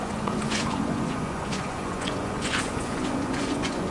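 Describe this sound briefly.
Two people biting into and chewing breaded chicken wings coated in hot wing sauce: soft crunches and wet mouth clicks, scattered through the chewing.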